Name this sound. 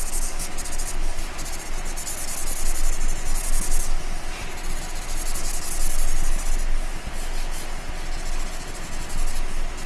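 graphics tablet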